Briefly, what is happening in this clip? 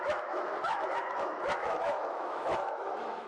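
Dogs barking and yipping in play, a loud, unbroken din with many sharp barks.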